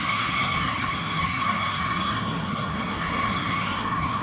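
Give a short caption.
Jet engines of a taxiing B-52H bomber, its TF33 turbofans: a steady high whine over a low rumble.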